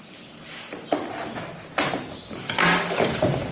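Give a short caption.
A cardboard gift box being handled and opened on a wooden desk: scraping and rustling of the box.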